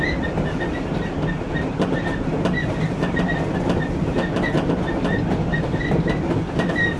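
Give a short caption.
Electric multiple-unit train running, heard from inside the cab: a steady rumble of wheels on rail with a high, wavering squeal from the wheels on the curve.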